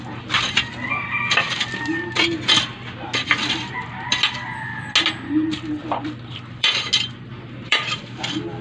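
Long-handled metal digging tool stabbing and scraping into gravelly soil around a tree stump, giving sharp, irregular strikes about once a second.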